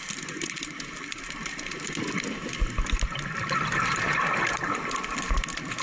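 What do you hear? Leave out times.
Scuba breathing heard underwater.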